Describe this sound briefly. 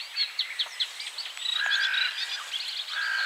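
Lesser spotted woodpecker drumming.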